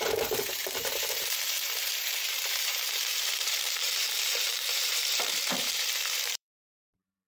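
Food sizzling in a frying pan: a steady, loud hiss that cuts in and out abruptly, lasting about seven seconds, with a couple of faint knocks from the pan.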